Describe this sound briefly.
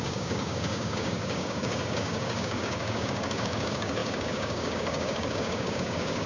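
Self-propelled combine harvester engine running at a steady drone while the machine cuts grain.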